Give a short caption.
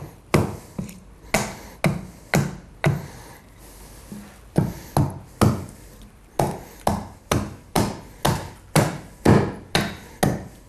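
Small carving hatchet chopping into a wooden spoon blank braced on a chopping stump.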